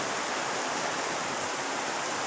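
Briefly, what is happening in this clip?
Heavy rain pouring down steadily, splashing onto pond water and foliage: an even, dense hiss.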